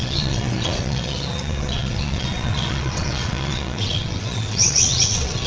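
Short, high finch chirps, repeated every fraction of a second, with a quick run of louder chirps about four and a half seconds in, over a steady low hum.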